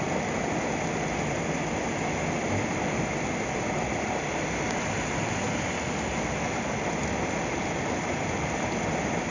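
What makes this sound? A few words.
rain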